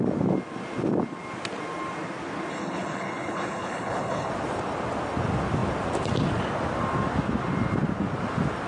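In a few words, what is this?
soccer ball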